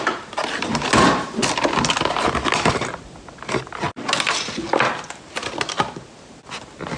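Clear plastic clamshell food container being handled and opened: irregular crinkling and clicking of thin plastic, with one sharp louder click about half a second in.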